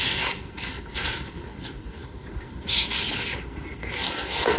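Pages of a hardcover picture book turned by hand: faint paper rustles and swishes, with one short, sharper sound near the end.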